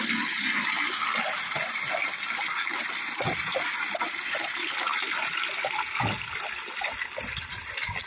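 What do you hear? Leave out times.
Water gushing from a hose pipe into a square metal tin, filling it: a steady rush of pouring water.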